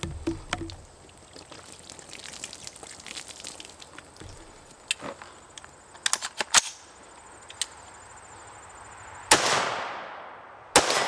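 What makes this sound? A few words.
rifle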